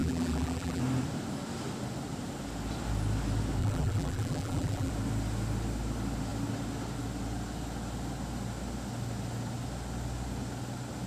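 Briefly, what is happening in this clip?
Steady low mechanical hum of a running motor.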